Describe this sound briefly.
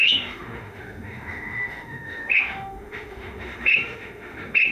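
Asian pied starling (Gracupica contra) calling.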